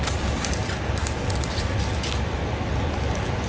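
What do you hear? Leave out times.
Light clicks and taps of fingers handling food.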